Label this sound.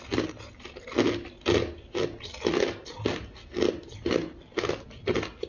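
ice chewing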